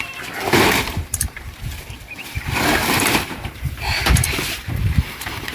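Irregular rustling and knocking of people handling leafy fodder and a sack around livestock pens, a few louder rustles standing out over a low, uneven rumble.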